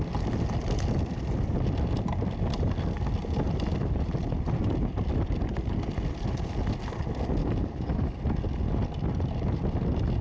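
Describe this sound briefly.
Homemade electric go-kart on hoverboard hub-motor wheels rolling over a rough dirt and gravel track: a steady low rumble with continual rattling and knocks from the wheels and frame, and wind on the microphone.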